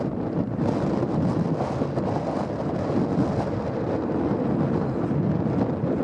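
New Holland TS115 tractor's diesel engine running steadily under load as it pulls a plough through the field, with wind noise on the microphone.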